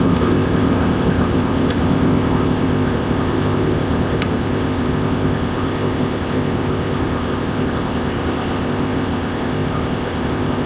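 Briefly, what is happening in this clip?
Steady engine and airflow drone inside the cabin of a turboprop airliner in level flight, with a constant low hum and no change in pitch.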